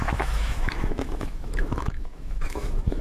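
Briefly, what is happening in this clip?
Close-up biting and crunching of frozen passion fruit ice, a dense, continuous run of sharp cracks and crackles as the ice is chewed.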